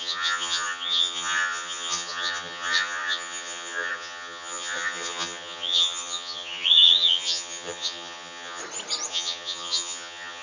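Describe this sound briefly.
Gouldian finches calling: high, thin chirps repeated all through, with a few sharper, lower calls now and then.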